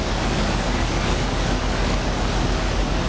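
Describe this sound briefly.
Steady low hum of a ferry's engines.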